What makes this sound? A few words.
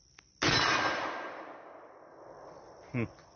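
rifle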